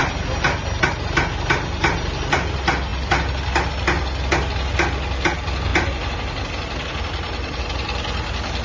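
Crane truck's diesel engine running steadily under a lift, with sharp regular clicks about two and a half times a second that stop about five and a half seconds in.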